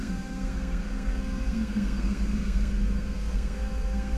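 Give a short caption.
Fishing boat under way: a steady engine drone with water spraying and rushing along the hull and a heavy low rumble.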